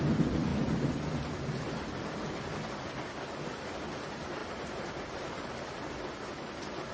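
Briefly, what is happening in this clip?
Heavy rain falling steadily during a thunderstorm.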